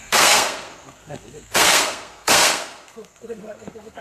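Three pistol shots from a Para-Ordnance handgun, each ringing off with a short echo. One comes shortly after the start, and two more follow about three-quarters of a second apart.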